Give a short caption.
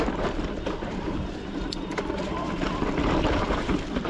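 Electric mountain bike ridden along a dirt trail.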